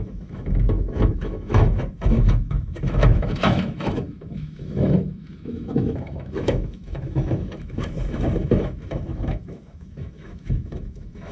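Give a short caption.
Irregular clicks, taps and knocks of hands working fan wiring behind a truck grille, tucking the wires up out of sight against the body panels.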